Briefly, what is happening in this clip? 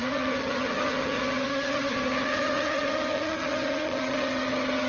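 Brushless motors and propellers of a small RC multirotor, heard from its onboard camera: a steady whining buzz made of several tones.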